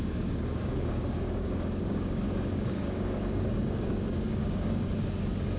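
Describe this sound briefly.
Motorcycle engine running while riding, under a steady rush of wind noise; the engine note shifts a little now and then.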